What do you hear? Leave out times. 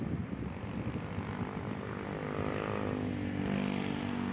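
An aircraft passing overhead.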